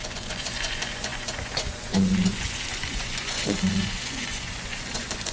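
Pancake batter sizzling quietly in a hot frying pan as it is piped from a squeeze bottle, with faint crackling throughout. Two short low hums break in, about two and a half and four seconds in.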